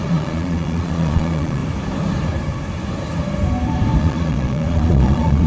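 Sydney Trains Waratah double-deck electric train running along the platform: a steady rumble of wheels and motors that grows louder as the carriages go by, with a faint whine coming in about three seconds in.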